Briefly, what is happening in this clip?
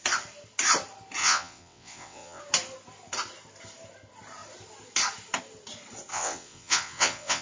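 A metal spatula scraping and knocking against an iron kadhai in irregular strokes as it stirs a thick, sticky mixture of grated amla in sugar syrup that is being cooked down.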